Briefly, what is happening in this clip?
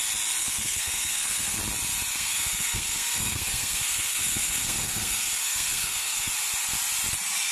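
Electric angle grinder.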